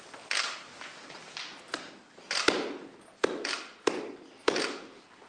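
A series of about ten short, sharp clicks. The four loudest come evenly, about two-thirds of a second apart, in the second half.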